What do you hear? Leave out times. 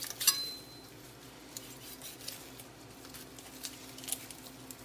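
Large kitchen knife cutting and scraping meat off goat head bones in a stainless steel sink.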